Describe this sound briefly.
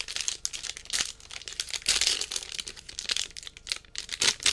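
Cellophane wrappers of baseball-card value packs crinkling and tearing as they are ripped open, in several bouts of crackle with short pauses between.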